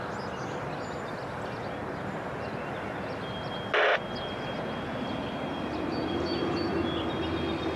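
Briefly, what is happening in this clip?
Distant Norfolk Southern freight train approaching, a faint steady rumble under an even outdoor hiss, with thin high chirps scattered through.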